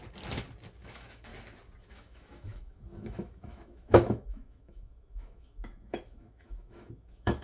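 Clear plastic bag crinkling as mini marshmallows are poured from it into a glass measuring cup. This is followed by two sharp kitchen knocks, the loudest about three and a half seconds in and another near the end.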